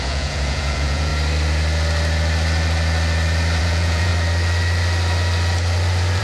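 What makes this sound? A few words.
truck engine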